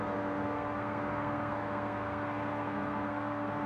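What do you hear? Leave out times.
Steady background hum and hiss, unchanging throughout, with no other sound events.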